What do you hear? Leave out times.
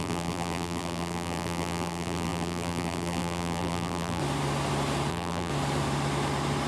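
Ultralight aircraft's engine and propeller droning steadily at cruise, recorded on board, with a constant low hum and no change in pitch.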